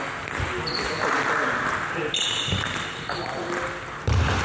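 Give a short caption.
Table tennis ball clicking off bats and table in rallies, with hall reverberation, over a steady murmur of voices in the room.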